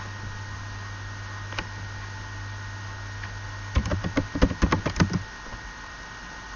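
Computer keyboard typing: a quick run of about six keystrokes about three and a half seconds in, entering a short word. A single click comes near one and a half seconds in, and a steady low hum runs underneath.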